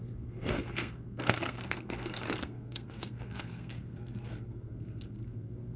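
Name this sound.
plastic wrapper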